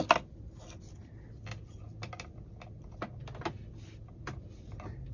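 Small handling noises as a spool of craft ribbon is handled and ribbon is pulled from it: a louder rustle in the first half-second, then scattered soft clicks and ticks.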